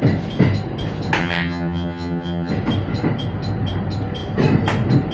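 Train wheels clacking over rail joints and points at low speed, in three quick pairs as each bogie's wheelsets cross, over the steady low running noise of the train heard inside the driver's cab.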